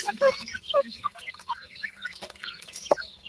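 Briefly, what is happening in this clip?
Four-week-old francolin chicks peeping.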